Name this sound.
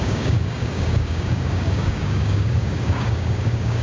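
machine hum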